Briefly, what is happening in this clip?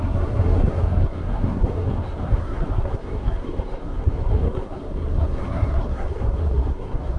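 Kawasaki Ninja 1000SX inline-four engine running at a steady cruise, picked up by a helmet microphone over a heavy low rumble of wind and road noise. The engine's steady hum fades briefly a few times.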